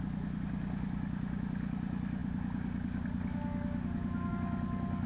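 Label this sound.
boat engine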